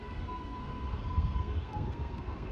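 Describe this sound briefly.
Northern class 331 electric multiple unit pulling into the platform as it slows.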